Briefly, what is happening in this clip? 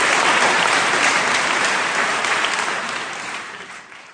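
An audience applauding.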